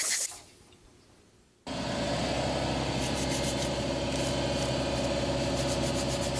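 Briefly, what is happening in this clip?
A stiff brush scrubbing an electric motor's rotor in a pan of thinner, in quick repeated strokes.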